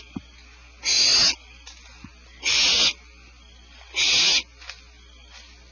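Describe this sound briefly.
Barn owl nestlings' rasping begging hiss.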